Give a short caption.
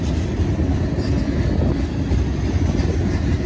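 Freight cars of a mixed manifest train rolling past: a loud, steady low noise of steel wheels running on the rails.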